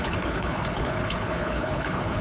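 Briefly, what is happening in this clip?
Typing on a computer keyboard.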